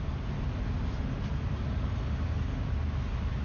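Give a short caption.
Steady low rumble of street traffic.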